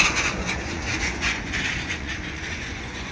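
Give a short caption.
Freight train of autorack cars rolling past below, a steady rumble of wheels on the rails.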